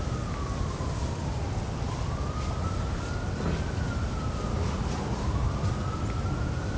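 An emergency-vehicle siren wailing, its pitch rising and falling slowly, about one cycle every three seconds, over a steady low rumble.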